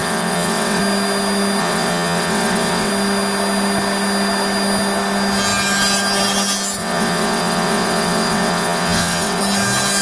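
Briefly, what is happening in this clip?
Table saw running steadily, with a few short bursts of cutting as a small wooden block is fed through the blade along the fence.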